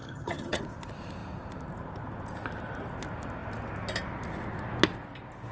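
A steel poker rod knocking and clinking a few times against the burning wood and the iron firebox of a small wood-fired steam boiler, the sharpest knock about four and a half seconds in, over a steady rushing noise.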